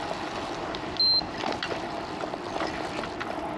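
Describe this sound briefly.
Bicycle ride recorded on a bike-mounted or helmet-mounted action camera: a steady hum of tyres on the road.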